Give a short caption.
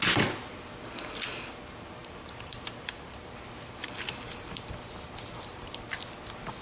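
Adhesive tape being pulled, torn and pressed down over the laptop display's cable connector.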